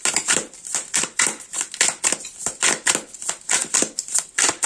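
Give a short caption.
A tarot deck shuffled by hand.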